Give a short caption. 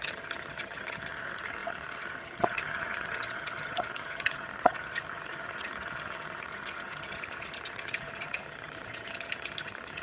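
Underwater ambience picked up by a camera in its waterproof housing.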